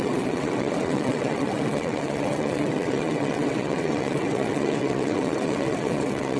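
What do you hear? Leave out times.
Electric commuter train running, heard from inside the carriage.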